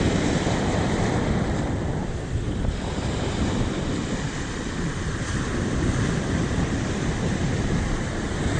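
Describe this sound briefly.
Surf breaking and washing up the beach, with strong wind buffeting the microphone.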